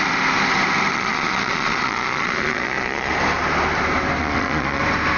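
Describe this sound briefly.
Airman 655PDS diesel-driven screw air compressor running steadily.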